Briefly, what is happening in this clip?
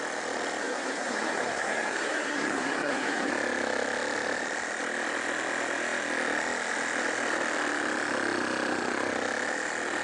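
JLD cordless reciprocating saw cutting through a thick block of wood without pause. A steady high motor whine, wavering slightly as the load changes, sits over the rasp of the blade.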